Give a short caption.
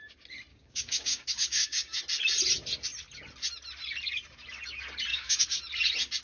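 A flock of budgerigars chattering together, a dense stream of rapid warbling chirps and clicks.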